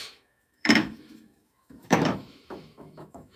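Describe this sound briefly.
Wooden cabinet doors being handled: several sharp knocks of wood on wood.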